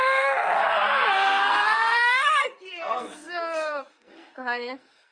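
A person's long, loud yell lasting nearly three seconds, its pitch dipping and then rising at the end, followed by shorter shouts, at the climax of an arm-wrestling bout.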